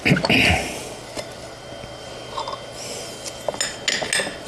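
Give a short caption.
Light metallic clinks and taps of hand tools and small metal parts being handled while the scooter's belt transmission is reassembled, coming in a few scattered clusters.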